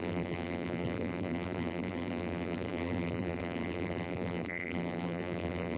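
Steady outdoor background noise, an even hiss-like rush, with one short high-pitched chirp about four and a half seconds in.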